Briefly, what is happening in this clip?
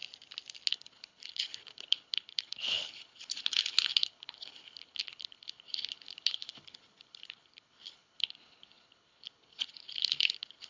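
A plastic margarine sachet crinkling and crackling as it is handled and squeezed, pressing margarine out onto flour. Irregular crackles come in louder spells.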